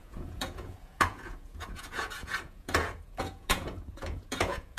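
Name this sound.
spatula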